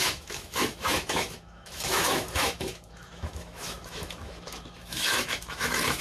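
A cardboard shipping box being handled and its packing tape picked at by hand: irregular scratching and rubbing on the cardboard, with a longer stretch of tape tearing and peeling starting about two-thirds of the way through.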